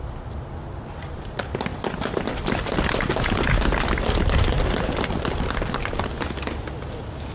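Audience clapping for the choir, starting about one and a half seconds in, building to a dense patter, then thinning out near the end.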